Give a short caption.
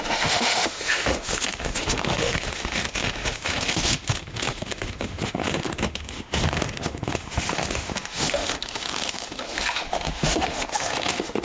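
Irregular crinkling and clicking, like plastic being handled.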